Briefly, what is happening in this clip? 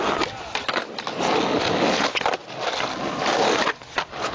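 Skateboard wheels rolling over asphalt and concrete, in several separate runs that cut off abruptly.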